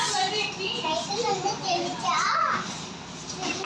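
A young child's voice babbling and calling out in short wordless bouts, loudest about two and a half seconds in.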